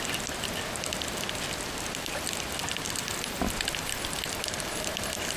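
Underwater crackle of a coral reef: a dense, irregular patter of sharp clicks from snapping shrimp over a steady hiss, with a low muffled thump about three and a half seconds in.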